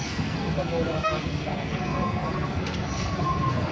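Heavy vehicles' engines running in low gear as they climb a steep hairpin bend. A short horn toot sounds about a second in, then a thinner steady horn tone is held through the second half.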